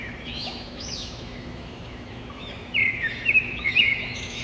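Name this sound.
bird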